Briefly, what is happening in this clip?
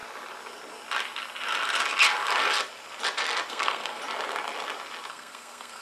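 Oxy-fuel gas torch flame hissing as it heats the corner of a sheet-steel guard for bending.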